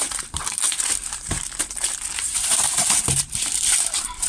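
Crinkling and rustling of a rolled diamond painting canvas and its plastic film as it is handled, with a few soft knocks.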